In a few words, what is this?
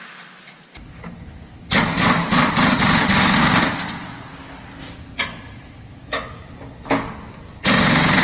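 impact wrench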